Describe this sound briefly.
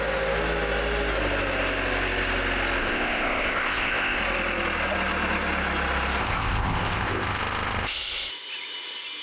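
Engine running.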